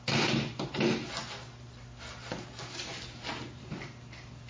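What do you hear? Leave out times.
Cardboard pieces being handled on a work surface.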